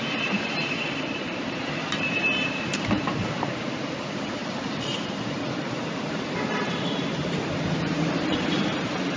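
Steady street noise with road traffic going by, and a few sharp clicks from the cooking at a street-stall griddle about one and a half to three and a half seconds in.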